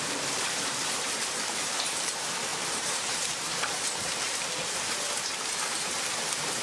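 Heavy rain mixed with small hail pelting concrete and gravel: a dense, steady hiss with scattered sharp ticks from the stones striking the ground.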